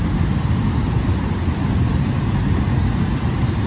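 Turbulent floodwater rushing out of a dam outlet down a concrete channel: a steady, loud rushing noise, heaviest in the low range.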